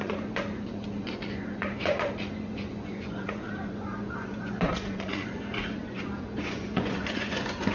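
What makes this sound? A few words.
spoon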